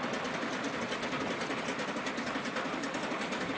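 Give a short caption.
Steam road locomotive 726 running along a gravel road: its machinery makes a steady, loud, fast clatter that stays even throughout.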